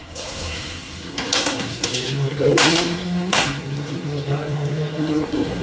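Cookware and utensils clanking at a stovetop: three sharp knocks in the middle, over a low steady hum.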